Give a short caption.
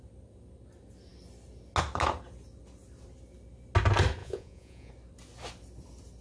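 A few clicks and knocks of canning utensils and glassware being handled.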